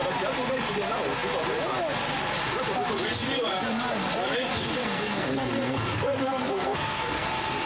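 A man speaking into a microphone, continuous speech over a steady background noise.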